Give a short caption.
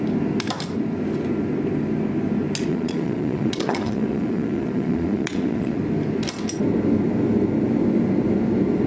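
Workshop sounds.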